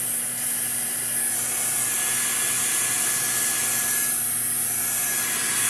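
Handheld hair dryer running steadily: a constant rush of air with a steady motor whine.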